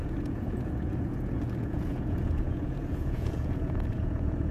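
Car engine running steadily at low speed, heard from inside the cabin while the car reverses.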